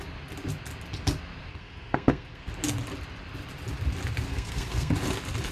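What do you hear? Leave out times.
A cardboard product box being handled and opened by hand.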